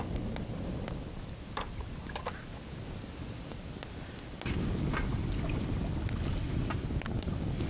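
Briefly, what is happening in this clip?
Small wood campfire crackling.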